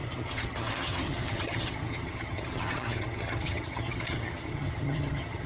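Handling of a paperboard knife box and a leather pouch: rustling and scraping with a couple of sharp clicks, as the box is opened and a Victorinox Swiss Army knife is slid out. Soft knocks near the end, over a steady low hum.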